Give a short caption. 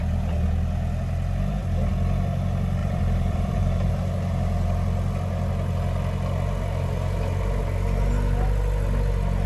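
Heavy diesel engine of earthmoving machinery running steadily.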